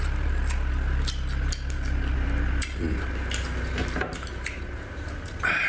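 Close-miked eating: chewing and gnawing boiled lamb off the bone, with small wet clicks and smacks, over a steady low hum that drops away about four seconds in. Near the end a plate gives a short clatter as it is moved.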